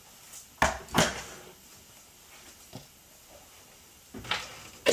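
Two sharp knocks close together about a second in, like a kitchen cupboard door being shut, then a single light click near the middle and a little clatter near the end.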